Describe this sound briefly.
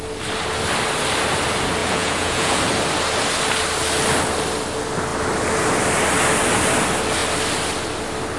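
Ocean surf.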